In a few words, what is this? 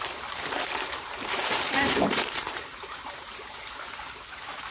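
plastic bag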